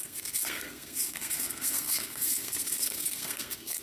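A stack of Pokémon trading cards handled and slid apart card by card, giving a run of small crisp clicks and light rustles.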